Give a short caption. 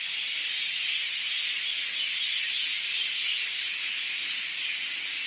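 A dense chorus of many birds chirping at once, blending into a steady, loud, hiss-like din.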